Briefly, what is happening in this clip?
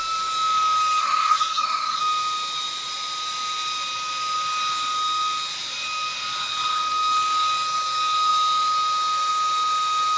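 VTOMAN ToolCore V22 cordless handheld vacuum with its floor head, picking up coffee grounds.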